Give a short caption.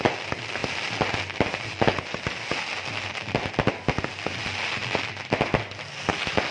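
Fireworks going off: a continuous crackle with many sharp bangs and pops, as shells burst in the air.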